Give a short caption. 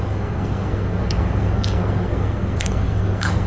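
Fingers mixing rice with chicken curry gravy on a plate: scattered soft wet squishes and sticky clicks.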